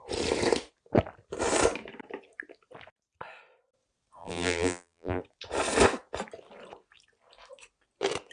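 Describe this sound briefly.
Close-up eating sounds of seafood ramyeon: loud slurps of noodles and broth from a wooden spoon, repeated with pauses, and wet chewing in between.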